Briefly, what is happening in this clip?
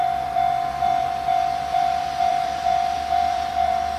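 Railway level crossing warning bell ringing with a steady repeating ding.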